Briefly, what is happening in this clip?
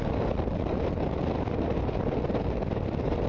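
Steady wind rushing over the microphone while riding, with the Aprilia Sportcity Cube 250 scooter's single-cylinder engine running underneath.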